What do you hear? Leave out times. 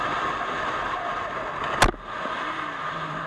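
Vehicle driving at highway speed: a steady rush of engine, tyre and wind noise.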